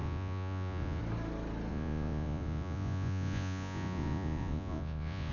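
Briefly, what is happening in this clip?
A heavy engine runs steadily.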